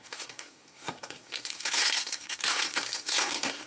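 Foil wrapper of a 2010 Contenders basketball card pack crinkling as it is handled and torn open, with a dense crackle that gets louder in the second half.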